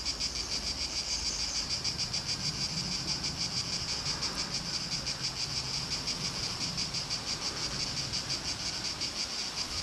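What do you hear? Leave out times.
Cicadas singing in a steady chorus, a high-pitched, rapidly pulsing drone.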